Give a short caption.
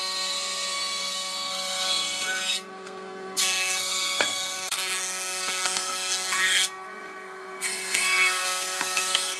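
Hitachi combination woodworking machine running with pine boards fed through its thickness planer: a steady motor hum under the loud hiss of the cutterhead shaving wood, which falls back to the bare hum in several short gaps between boards.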